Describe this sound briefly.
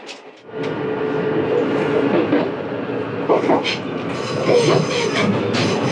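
Running noise of the Resort View Furusato's HB-E300 series hybrid railcar, heard from inside the car: a steady rumble of wheels on rail with a steady hum and scattered clatter.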